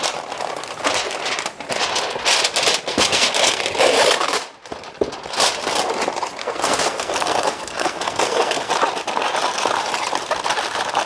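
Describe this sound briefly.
Extra-wide aluminium foil crinkling and crumpling continuously as it is folded and pressed tightly around a smoked pork joint.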